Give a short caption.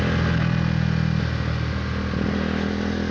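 KTM Duke 390's single-cylinder engine through an Akrapovic Racing Line exhaust, running under way with its pitch rising and falling several times, with brief dips where the throttle eases.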